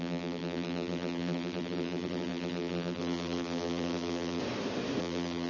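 Wind buffeting the camera microphone: a steady, even rush with no distinct sounds in it.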